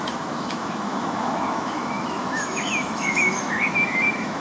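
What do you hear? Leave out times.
Small woodland birds chirping, repeating short high calls over a steady low background hiss.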